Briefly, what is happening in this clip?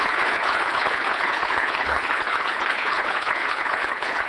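Audience applauding.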